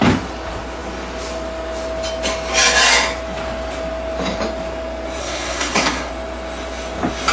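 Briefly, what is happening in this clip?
Cookware being handled at the stove: scattered knocks and clinks.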